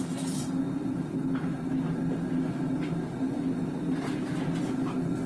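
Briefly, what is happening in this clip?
Gas-fired backyard foundry furnace, made from an old gas cylinder, running with its burner blasting flame through the body and out the top: a steady low rush of burning gas.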